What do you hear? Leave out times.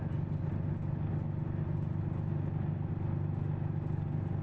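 Weichai WP6NG210E50 natural-gas engine of a Higer KLQ6935GC5 city bus, running with a steady low drone.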